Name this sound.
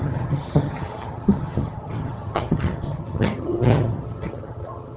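voices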